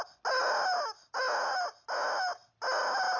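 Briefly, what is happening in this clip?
Squeezie rubber chicken toy squawking as it is squeezed over and over.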